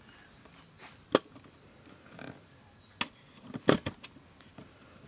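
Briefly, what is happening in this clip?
A few sharp clicks and knocks over quiet room tone.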